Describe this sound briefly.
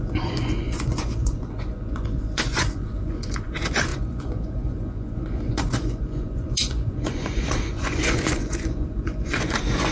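Small cardboard knife boxes being handled and shifted about in a cardboard shipping box packed with foam peanuts: scattered rustles, clicks and taps.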